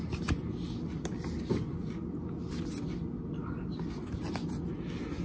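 Basketball trading cards flipped through by hand: faint sliding of card against card with scattered light ticks, two of them a little sharper about half a second and nearly one and a half seconds in.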